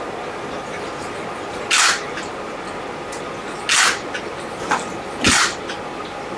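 DSLR camera shutter firing three single shots, roughly two seconds apart, with a fainter click shortly before the last shot.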